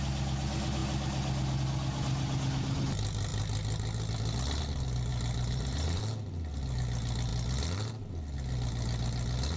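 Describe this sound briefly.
Freshly built Rover V8 firing up for the first time.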